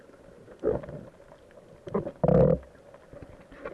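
Muffled underwater water noise picked up by a camera in a waterproof housing: a low steady wash with two loud gurgling bursts of bubbles or sloshing, about a second in and, louder, about two and a half seconds in.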